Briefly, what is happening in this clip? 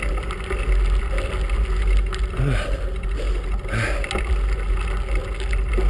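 Bicycle rolling over a gravel carriage road, heard from a handlebar-mounted camera: a steady rumble of wind and vibration on the microphone.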